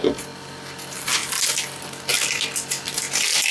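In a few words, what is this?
plastic bag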